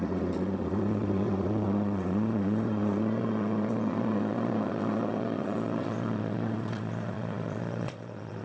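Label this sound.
engine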